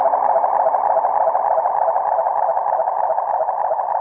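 Organ-style drone from a Casiotone MT-400V keyboard run through a Make Noise Strega and Behringer echo and reverb pedals. It is a dense, fluttering mid-pitched wash of echoes that slowly fades out.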